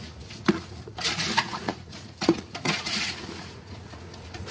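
A metal ladle stirring chopped eel and lemongrass in a large aluminium stockpot. It scrapes the pot and knocks against its side several times over the first three seconds, then settles.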